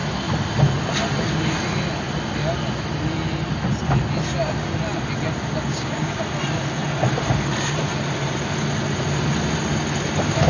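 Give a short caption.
Steady road and engine noise inside a moving car's cabin, a low rumble that runs throughout, with a few brief louder knocks, like bumps in the road.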